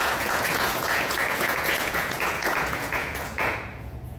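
Audience clapping, a dense patter of hand claps that stops about three and a half seconds in.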